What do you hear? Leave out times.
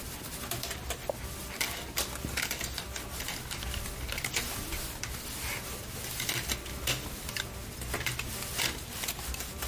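Cats' paws and claws tapping and scratching against a sliding glass door: irregular light clicks, a few at a time.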